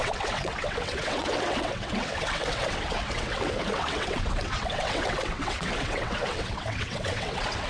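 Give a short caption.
Small waves lapping against the shore at the water's edge: an irregular run of soft splashes over a steady low rumble.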